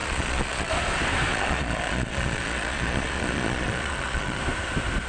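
Steady wind noise on the microphone, heaviest in the bass, with road and engine noise from a moving vehicle.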